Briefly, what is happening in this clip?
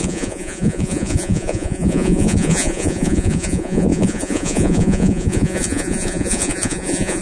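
Mountain bike rattling and knocking over a rough dirt trail on a downhill run, with wind rumbling on the microphone.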